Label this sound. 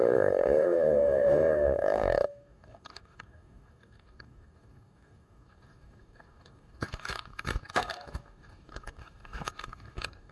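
fishing line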